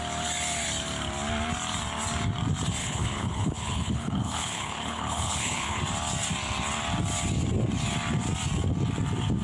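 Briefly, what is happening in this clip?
Backpack brush cutter's petrol engine running at high revs while cutting tall grass, its note rising and falling as the head swings through and out of the grass.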